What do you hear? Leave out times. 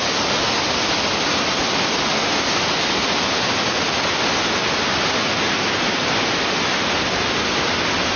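Steady rushing and hissing of boiling water and steam at a hot spring.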